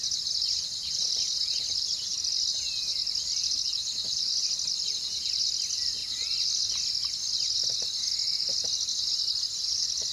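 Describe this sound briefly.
Dense chorus of night insects such as crickets, a high-pitched trilling that pulses steadily without a break, with faint short chirps over it.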